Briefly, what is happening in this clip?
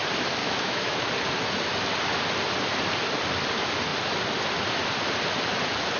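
Steady rushing of a tall, thin waterfall pouring onto rocks and into a shallow pool at its modest dry-season flow.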